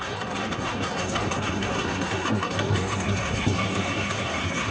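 Festival drums beaten loudly and rapidly in a dense, unbroken roll.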